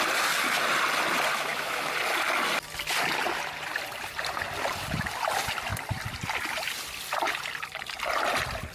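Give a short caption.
Shallow muddy water splashing and sloshing as a woven bamboo basket is swept and scooped through a drained pond, in uneven bouts with short pauses between them.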